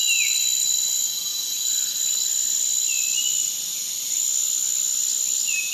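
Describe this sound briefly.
A steady, high-pitched chorus of crickets trilling.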